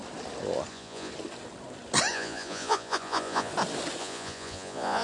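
A man's short wordless exclamations over wind and water noise, then a long, wavering drawn-out cry starting near the end.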